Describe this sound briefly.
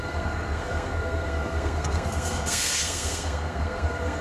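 Freight train led by two GP40 diesel locomotives approaching slowly, engines rumbling low and growing louder as it nears.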